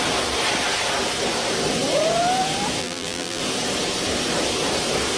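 A puppy gives one short, thin rising howl about two seconds in, over a loud steady hiss.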